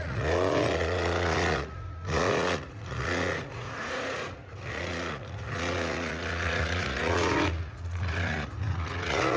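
Monster truck engine revving hard again and again, its pitch swinging up and down about six times, as the truck spins and drives through the dirt.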